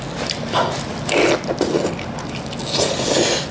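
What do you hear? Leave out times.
Close-miked wet eating sounds of braised pork intestine dipped in chili oil: irregular sticky chewing, sucking and lip clicks.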